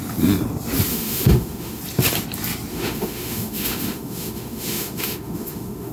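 Soft rustling and handling noise of a knit compression knee sleeve being pulled up over the knee, with one sharp thump a little under one and a half seconds in and a smaller knock shortly after.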